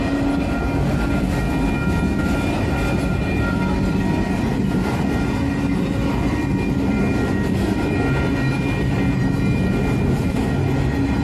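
Freight train of autorack cars rolling past at close range: a steady rumble of steel wheels on the rails, with a few thin steady high tones above it.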